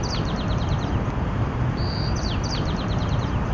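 A songbird singing two similar phrases, each a clear held whistle followed by a quick run of falling notes, over a steady low outdoor rumble.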